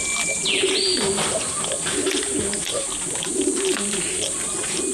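A dove cooing, a low phrase repeated about once a second, over a steady high insect drone, with scattered small clicks.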